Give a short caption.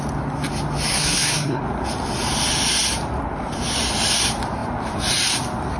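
Hard-bristle broom sweeping dirt across brick pavers in repeated swishing strokes: a few longer strokes first.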